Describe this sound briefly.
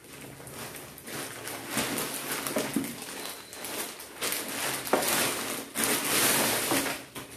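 Rustling and crinkling of courier parcel packaging being handled, in irregular spells with short pauses.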